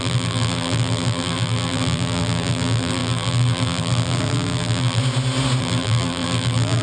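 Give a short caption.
Parrot AR.Drone quadcopter in flight, its four rotors buzzing loudly and steadily, heard close up from a camera on the drone itself. The low hum's pitch wavers slightly a few times.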